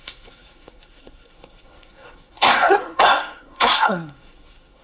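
A woman coughing hard three times in quick succession, the last two trailing off in a falling, voiced groan. She is choking on a heavily spiced seafood-boil sauce.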